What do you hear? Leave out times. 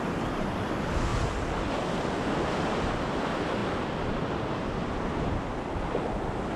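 Surf on a sandy ocean beach, a steady rush of breaking waves with wind buffeting the microphone.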